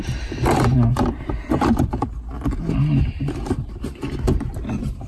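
Car interior trim being handled as the gear knob is screwed back onto the shift lever and the leather gear gaiter and its plastic surround are pressed into the centre console: scattered clicks, knocks and rustles.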